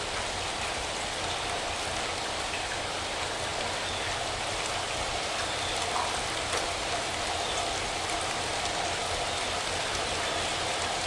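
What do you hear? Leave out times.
Steady rain falling: an even hiss with small scattered drop ticks.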